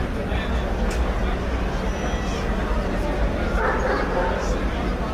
Centrum Kreuzberg, Berlin, Deutschland - May 1st night ambience, party people and police
party people and police playing cat & mouse at Zentrum Kreuzberg
the usual small riots at this day. Nothing much happens.
(Tascam IXJ2, Primo EM172)
1 May, 23:30